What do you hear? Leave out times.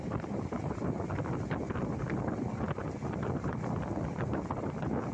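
Steady rumble and wind noise of a moving vehicle, with many small clicks and rattles.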